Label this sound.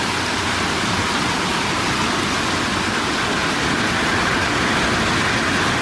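rushing noise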